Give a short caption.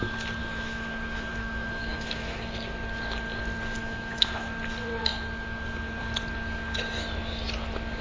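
Close-up eating sounds from people eating grilled chicken and rice with their hands: scattered chewing and small mouth and finger clicks over a steady hum.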